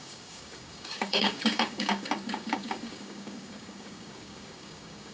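A quick cluster of knocks and clicks from a plastic make-up powder compact being handled, about one and a half seconds in, then a faint low hum.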